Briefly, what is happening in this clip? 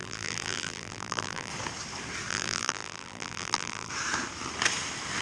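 Ice hockey skates carving and scraping on the ice, with frequent short sharp clacks of sticks and pucks, and players' indistinct shouts echoing in the rink.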